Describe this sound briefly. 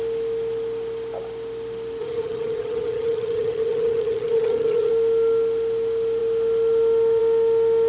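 Steady audio test tone from a mid-sixties Magnavox console stereo's AM radio as it receives the tone-modulated 600 kHz signal from a signal generator during alignment. The tone swells and dips in loudness as the tuning is adjusted.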